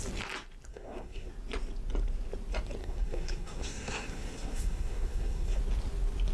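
Close-miked eating of a soft cheeseburger: a bite, then chewing with many small wet mouth clicks.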